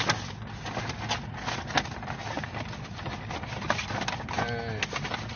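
Brown paper fast-food bag rustling and crinkling as a hand digs through the sandwiches inside, with irregular sharp crackles of paper.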